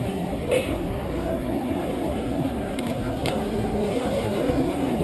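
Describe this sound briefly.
Steady wind rumble on a handlebar-mounted camera's microphone, with tyre and road noise from a bicycle riding among car traffic. There are a couple of short clicks along the way.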